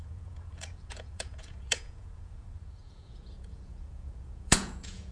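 An FX PCP air rifle firing one shot about three and a half seconds in: a single sharp crack with a short ring after it. Earlier, a few quick light clicks, one of them louder, as the action is cycled to chamber the next pellet.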